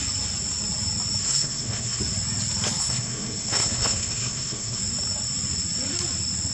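Insects droning steadily at a high pitch, with two held tones, over a low rumble and a few faint clicks.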